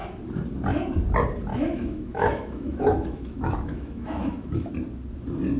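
Domestic pigs grunting in a close-packed group, a run of short grunts coming about one or two a second, loudest a little before the middle.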